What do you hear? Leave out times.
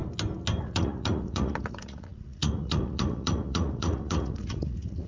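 Hand tools on the rusty front driveshaft U-joint bolts of a 1956 International S-120 truck.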